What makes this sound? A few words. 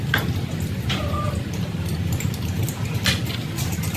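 water splashing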